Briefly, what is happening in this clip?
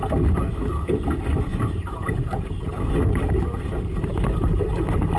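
Wind buffeting the microphone over choppy water slapping against a boat's hull: a steady low rumble with scattered small knocks.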